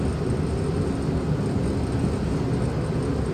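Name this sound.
car interior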